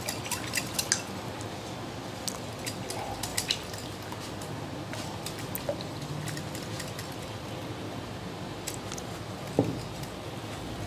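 Light clinks and taps of a wire whisk against a glass mixing bowl as gram flour is mixed into yogurt, clustered in the first few seconds, with one sharper knock near the end.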